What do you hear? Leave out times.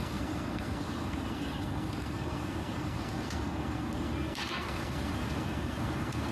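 Battered fritters deep-frying in a wide iron kadai of hot oil.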